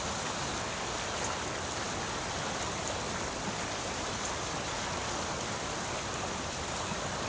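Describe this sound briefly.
Shallow rocky creek running steadily: an even, continuous babble of water, with a few brief ticks standing out.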